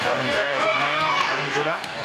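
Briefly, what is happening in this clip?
A basketball dribbled on a hardwood gym floor, repeated bounces mixed with the voices of players and spectators, echoing in a large gymnasium.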